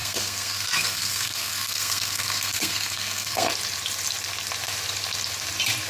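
Chopped onion and green chilli sizzling in hot tempering oil with mustard, cumin and fennel seeds in a metal kadhai, a steady hiss. A metal slotted spoon stirring them scrapes and knocks against the pan several times, loudest about half a second in and again about three and a half seconds in.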